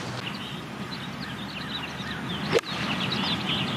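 A golf lob wedge striking the ball once, a single sharp click about three seconds in. Small birds chirp faintly around it.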